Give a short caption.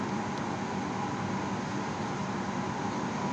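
Steady road-traffic noise, with a few sharp clicks.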